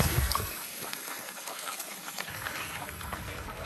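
Water splashing as a Labrador plunges into a lake and swims off: loud for the first second, then dying down to faint splashes and lapping.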